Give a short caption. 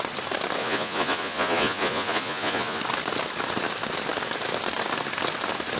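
Heavy monsoon rain pattering on tent fabric, heard from inside the tent: a dense, even patter of countless drops that keeps up without a break.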